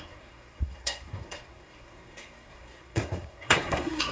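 A roasting pan clanking against the metal oven rack as it goes into the oven. A few light knocks come first, then a louder run of clatter about three seconds in, with a metallic ring near the end.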